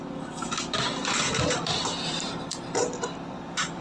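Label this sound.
bobbin case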